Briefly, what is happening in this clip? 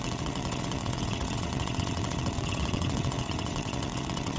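Suffolk Pony two-stroke stationary engine running on its own, brought back to life with a points and carburettor clean after years unused.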